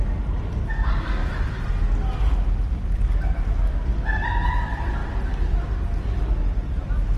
Köln Deutz, under Hohenzollerbrücke, train bridge, drone of various passing-by trains
(Sony PCM D50, Primo EM172)